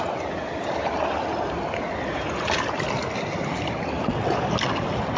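Steady rush of flowing stream water, with a few short sharp ticks.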